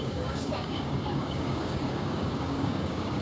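Steady low rumble of vehicle traffic close by, loud and even throughout.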